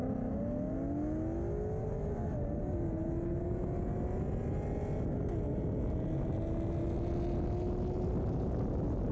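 Stroked 4.6 three-valve Ford Mustang V8, with Comp Cams Stage 3 cams and long-tube headers, at wide-open throttle alongside a Camaro SS's LS3 V8. The engine note climbs with the revs, drops at an upshift about two and a half seconds in and again about five and a half seconds in, then climbs slowly, over heavy wind rush.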